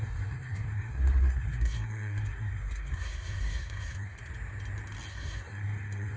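Wind rumbling on the microphone, strongest a little over a second in, over a steady outdoor background hiss, with a few faint, brief high-pitched sounds.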